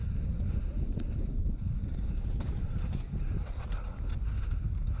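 Wind rushing over the microphone and the low rumble of knobby mountain-bike tyres on a rough dirt trail during a fast descent. A few sharp clicks and knocks from the bike come through.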